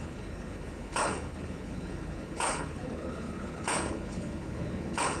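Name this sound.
click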